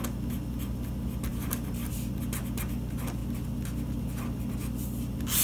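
Pen writing on paper: faint, quick scratching strokes of handwriting over a low, steady room hum.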